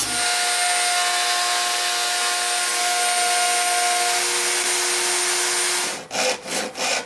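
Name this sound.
handsaw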